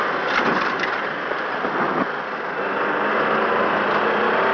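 Inside an Opel Kadett GT/E rally car at speed on a snowy stage road: a steady rush of tyre and road noise with the four-cylinder engine working hard, its note rising from about three seconds in as the car accelerates.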